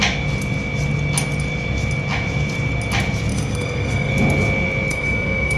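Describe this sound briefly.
Scattered light clicks and clinks, typical of glass bangles and fingers against a steel plate as hands press besan ladoo mixture into balls. Under them runs a steady background hum with a thin high whine.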